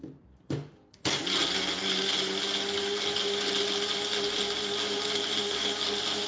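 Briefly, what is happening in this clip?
A few clicks as the bullet blender's jar is seated on its motor base.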